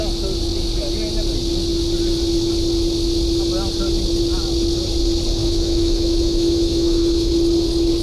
大海里, Dayuan Dist., Taoyuan City - Cicadas and the plane
Cicadas and Birds sound, Near the airport, take off, Many people are watching the plane